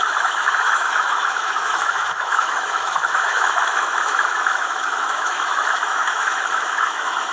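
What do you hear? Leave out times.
Steady, even rushing noise, like running water, with no clear bird calls.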